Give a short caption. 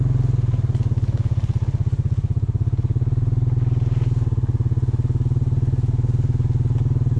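A motor vehicle driving along, its engine running with a steady drone that drifts slightly up and down in pitch. Occasional light clicks and crackles come from the ride.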